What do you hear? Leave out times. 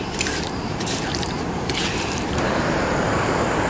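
Hands working spice paste into raw fish pieces on a metal plate, with small wet clicks and squelches.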